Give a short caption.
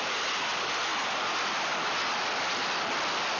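Continuous rushing roar of a salvo fired by a line of truck-mounted multiple rocket launchers.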